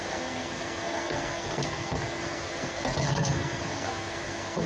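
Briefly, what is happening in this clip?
Steady background hum with a few sharp metallic knocks and clinks from hands and tools working on the underside of a van's gearbox.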